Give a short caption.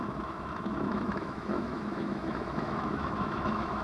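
Steady rushing wind noise from airflow over the microphone of a camera mounted on a hang glider in flight.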